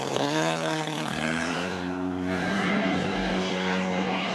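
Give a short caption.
Radio-controlled T-28 Trojan model airplane's motor and propeller running in flight.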